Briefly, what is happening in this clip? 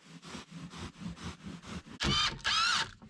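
A long serrated insulation knife sawing through a mineral wool batt in a run of rasping strokes.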